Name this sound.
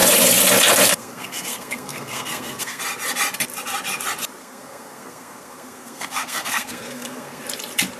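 kitchen tap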